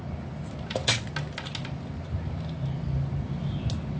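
A few light clicks and taps, as multimeter probe tips are handled and set onto a power-adapter circuit board; the loudest comes about a second in, with another near the end, over a steady low hum.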